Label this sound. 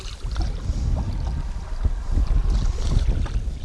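wind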